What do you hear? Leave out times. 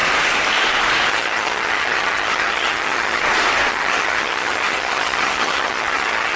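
Concert hall audience applauding.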